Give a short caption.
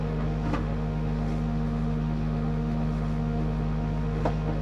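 Truck engine running with a steady low drone, heard in the cab while driving.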